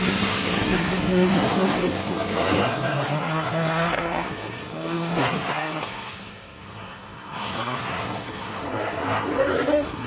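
Drift cars' engines revving hard on a wet track, the revs climbing and dropping again and again as the cars slide through the turns.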